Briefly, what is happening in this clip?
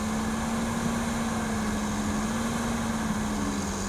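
Hitachi excavator's diesel engine running steadily as it digs and loads soil.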